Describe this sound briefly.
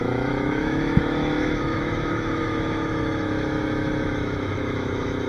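Yamaha YZF-R3's parallel-twin engine running as the bike is ridden at low speed, its pitch rising and falling several times as the rider accelerates and eases off.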